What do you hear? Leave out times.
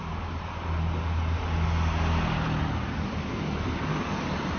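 Road traffic on a wet road: a steady engine drone.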